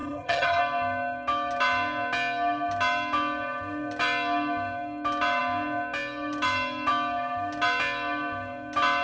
Rue de l'Église, Fontaine-Simon, France - Fontaine Simon- Église Notre Dame
Fontaine Simon (Eure et Loir)
Église Notre Dame
Tutti Mix
17 November 2019, 11:00